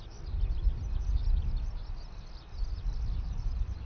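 Many birds chirping continuously over a low, gusting rumble of wind on the microphone.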